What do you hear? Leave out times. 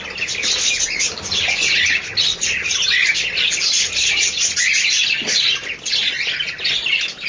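Caged Alexandrine parakeets chirping and squawking in a dense, unbroken chatter of short calls.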